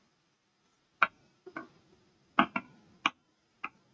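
Chalk tapping against a chalkboard while writing letters: about nine short, sharp taps at irregular intervals, starting about a second in.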